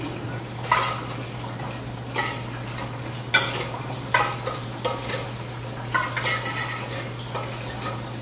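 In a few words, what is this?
kitchen utensils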